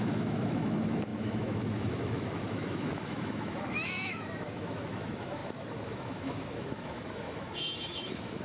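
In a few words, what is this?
cat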